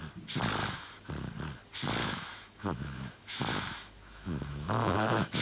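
A sleeping baby snoring: about four quick breaths, one every second and a half or so, each a short buzzing snore followed by a breathy rush of air. The loudest snore comes near the end.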